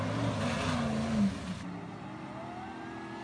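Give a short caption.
Off-road 4x4 engine running steadily under load.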